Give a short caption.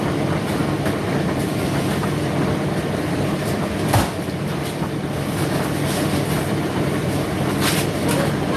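Indesit IDC8T3 condenser tumble dryer running mid-cycle: a steady motor and drum hum.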